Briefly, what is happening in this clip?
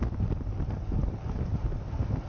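Wind buffeting the microphone of a GoPro mounted on a moving road bicycle: a loud, steady low rumble.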